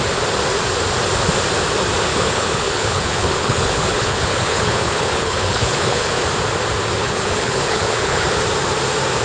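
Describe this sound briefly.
Steady wash of small surf breaking on a sandy beach, mixed with wind noise on the microphone, unchanging throughout.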